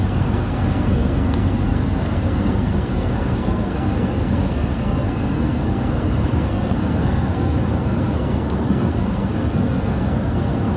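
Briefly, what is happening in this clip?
A motor vehicle driving at steady speed: a constant low engine drone with road rumble, unchanging throughout.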